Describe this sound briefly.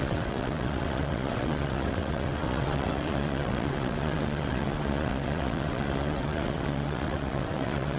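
Steady loud drone of a fast passenger water bus's engines mixed with the rush and churn of its heavy bow wave at speed, with a faint steady high whine over the low rumble.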